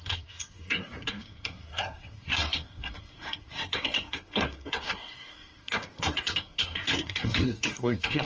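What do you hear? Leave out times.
Irregular metallic clicks, taps and knocks of an aftermarket rear sway bar and its metal bushing clamps being worked into position by hand under the car, over a low steady hum.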